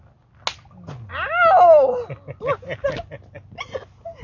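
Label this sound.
high-five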